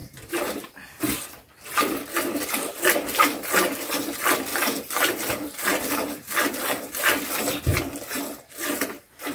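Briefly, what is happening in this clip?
A cow being milked by hand: rhythmic squirts of milk hitting a plastic bucket, stroke after stroke.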